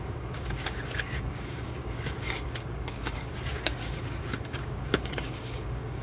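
Stiff paper and card being handled: a folding cardboard card holder opened and flipped, cards sliding against each other and tapping on a tabletop, with sharp taps about three and a half and four and a half seconds in. A steady low hum runs underneath.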